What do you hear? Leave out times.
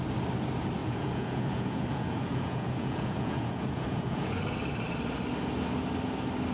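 Combine harvester running while cutting wheat: its diesel engine and threshing machinery give a loud, steady drone.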